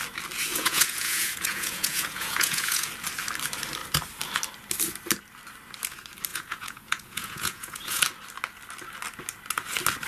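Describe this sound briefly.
Masking tape peeled off its roll with a crackling rip, pressed along the edge of paper envelopes and cut with scissors, amid the rustle of the stiff paper envelopes being handled.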